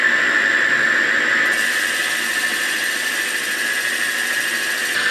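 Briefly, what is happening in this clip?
CNC mill's boring bar cutting the cylinder bores of an aluminum Lotus 910 engine block, a steady high squeal from the cut during preliminary boring for oversize liners.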